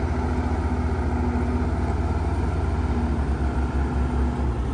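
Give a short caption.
Diesel engine of a bulldozer running steadily.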